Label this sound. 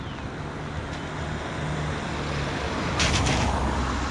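traffic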